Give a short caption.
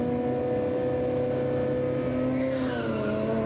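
Sport motorcycle engine held at high revs during a drag-racing burnout.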